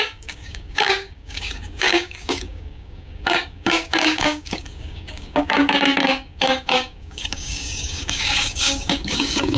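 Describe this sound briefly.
Ribbed plastic pop tube toys being stretched, bent and squeezed, the corrugations crackling and clicking in short bursts.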